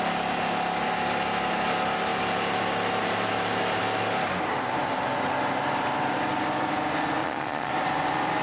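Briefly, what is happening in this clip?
GM TDH-5303 transit bus's two-stroke Detroit Diesel engine running while the bus is under way.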